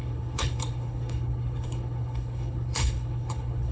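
Small clicks of ball link pliers pressing the tail push rod's plastic ball link onto the ball of an RC helicopter's tail pitch slider, with one sharp snap about three seconds in as the link goes on. A low steady hum sits underneath.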